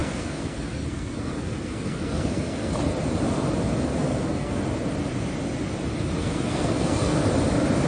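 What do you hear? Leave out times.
Ocean surf breaking on a beach: a steady rumble, with the hiss of a wave washing in swelling several times. Wind buffets the microphone throughout.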